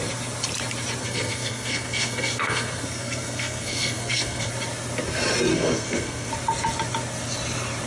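Metal ladle stirring and scraping in a stainless steel pot of thick rice porridge, with a sharp knock about two and a half seconds in and a few light clinks near the end, over a steady low hum.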